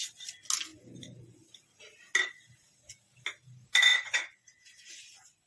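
A ceramic bowl knocking and clinking against the rim of an aluminium pot as whole spices (cloves and bay leaves) are tipped into the oil, a series of sharp clinks, the loudest two about 2.1 and 3.5 seconds in ringing briefly.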